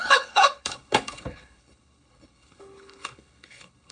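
A woman laughs briefly, then three sharp clicks and knocks as clear plastic cutting plates are lifted off a Big Shot die-cutting machine's platform, followed by faint handling of card and plates.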